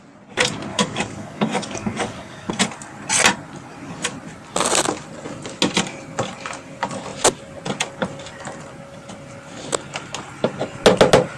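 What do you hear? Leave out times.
A metal scraper scraping and knocking the leftover melted wax comb residue off a steam wax melter's perforated metal screen into a plastic tub: repeated sharp clicks and knocks.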